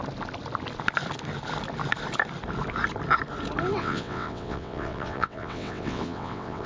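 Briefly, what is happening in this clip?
Spice seeds being ground on a flat stone slab with a hand-held grinding stone (shil-nora): a continuous gritty scraping of stone on stone, with many small clicks.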